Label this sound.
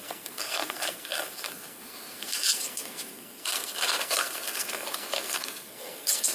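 paper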